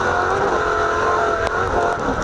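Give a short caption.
A 900-horsepower short course off-road race truck's engine at race speed, heard from inside the cab: loud and continuous, its pitch rising and falling again and again as the driver accelerates and lifts through the corners.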